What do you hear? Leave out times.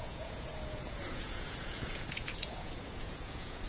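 Wild birds calling in forest.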